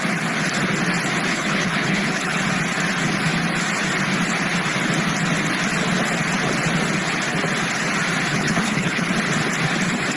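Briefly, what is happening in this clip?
Steady road noise inside a moving car in the rain: a hiss of tyres on the wet road and falling rain over a low engine hum.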